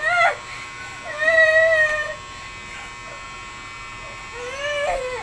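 A boy crying in high, drawn-out wails: a short rising cry just after the start, a longer held wail about one and a half seconds in, and more wailing starting near the end.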